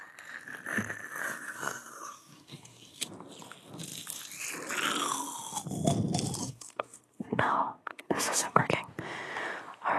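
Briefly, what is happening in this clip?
Close-miked mouth sounds and inaudible whispering, with a thin stick tool held at the lips, close to the microphone.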